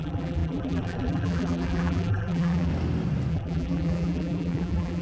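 A steady, low engine-like rumble from a motor running in the background, with a slight swell near the middle.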